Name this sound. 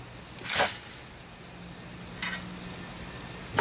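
rifle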